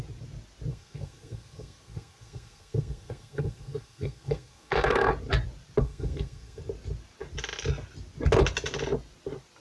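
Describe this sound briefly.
Handling noise from taking apart a Bort angle grinder by hand: irregular clicks and knocks of its plastic housing, screws and a screwdriver being picked up and set down, with a few louder clatters.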